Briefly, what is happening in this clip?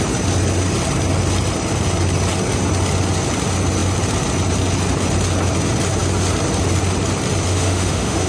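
Kubota DC-70 Plus combine harvester's diesel engine running steadily at constant speed, with the low, even drone of the machine's drives and no change in pace.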